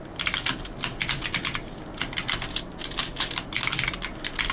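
Typing on a computer keyboard: a quick, irregular run of keystroke clicks that starts about half a second in and goes on with short pauses.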